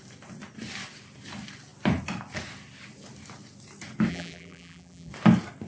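A hand kneading and squeezing a sticky dough of cooked rice and gram flour in a bowl: faint, irregular squishing with a few short thumps, two of them close together near the end.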